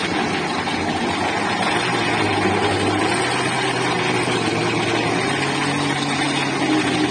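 Electric countertop blender motor running steadily, puréeing tomatoes, onion, garlic and herbs with water into a smooth liquid, with the motor's whir and the churning of the contents.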